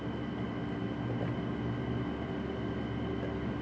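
Steady low engine drone of a utility truck, muffled through the walls of the house, with a few constant hum tones and no change in level.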